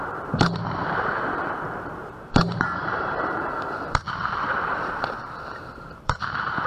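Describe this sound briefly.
Gunfire from a night rifle and pistol drill.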